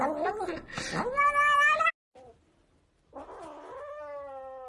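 Cat yowling loudly in wavering cries, ending in a rising meow that cuts off about two seconds in; after a short gap, a quieter, drawn-out falling kitten cry.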